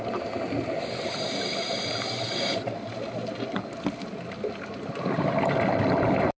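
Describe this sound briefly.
A scuba diver's breathing heard underwater.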